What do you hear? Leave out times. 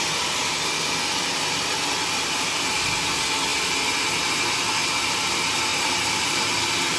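Portable band sawmill running steadily, its band blade cutting lengthwise through a bayur log.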